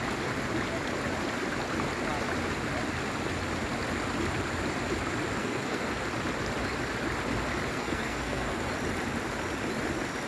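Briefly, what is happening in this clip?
Steady rush of running water from a small stream spilling down a short waterfall over rocks.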